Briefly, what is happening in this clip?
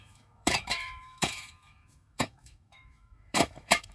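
A series of irregular sharp knocks and clinks of hard objects being struck, some leaving a brief metallic ring.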